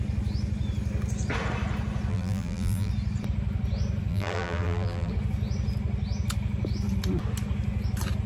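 A small engine running steadily with a low, even rumble, while birds chirp faintly. Two short crunching noises come about one and a half and four and a half seconds in, as a piece of fried pork bone is bitten.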